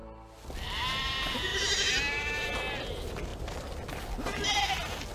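Sheep bleating: several overlapping wavering calls for about two seconds, then another short bleat near the end.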